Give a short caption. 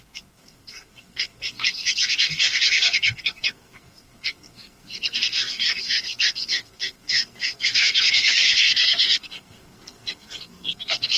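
Paintbrush scratching across a painting on paper in bursts of rapid short strokes, with brief pauses between the bursts: dry-brushing the textured petals of a teddy bear sunflower.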